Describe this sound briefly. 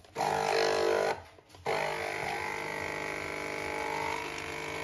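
Nespresso capsule coffee machine's pump buzzing as it brews into a cup.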